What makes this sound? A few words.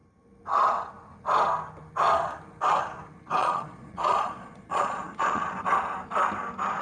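model steam locomotive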